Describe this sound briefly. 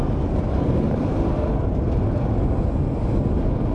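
Motorcycle engine running underneath as the bike rides along.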